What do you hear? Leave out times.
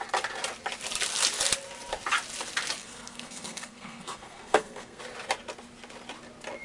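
Packaging of a 2014 Panini Hot Rookies football card box and its packs crinkling and tearing as it is opened by hand, in irregular rustles and small crackles.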